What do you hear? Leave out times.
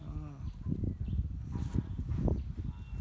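Low rumble and knocking handling noise from a handheld phone microphone carried while walking among garden plants.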